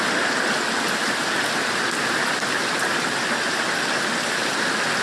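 Heavy rain pouring down steadily, with a few sharp ticks of drops striking close by.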